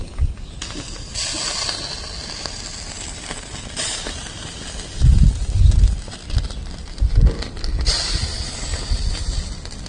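Whole fish and corn cobs sizzling on a stainless-steel grill grate over charcoal: a hiss that swells and fades, loudest about one and a half seconds in, again near the middle and toward the end. A few low thumps come in the second half.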